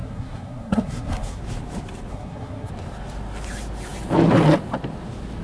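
Car engine and road noise heard from inside the cabin while driving straight on, a steady low rumble. A brief louder sound comes about four and a half seconds in.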